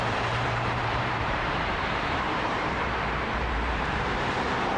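Steady street traffic noise, with a low hum that stops about one and a half seconds in.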